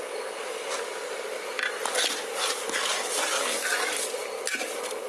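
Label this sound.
pot stirring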